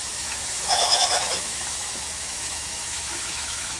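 A saucepan being handled as blanched sliced green onions are drained: one short scraping, ringing sound about a second in, over a steady background hiss.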